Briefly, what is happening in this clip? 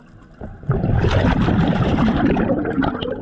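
Scuba diver breathing through a regulator underwater.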